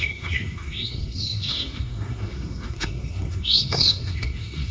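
Birds chirping outdoors: a string of short, arched chirps, with the loudest pair of calls coming close together near the end.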